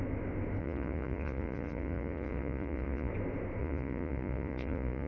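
Crispy fried chicken being torn apart by hand and chewed, heard as faint scattered crackles and clicks over a steady low hum.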